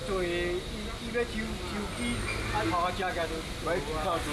農村公園, Banqiao Dist., New Taipei City - play chess
Many people play chess, in the Park
New Taipei City, Taiwan